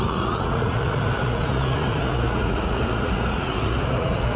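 Underwater drone's electric thruster motors running, a whine that slowly rises and falls in pitch over a low steady hum as the drone is steered under the ice.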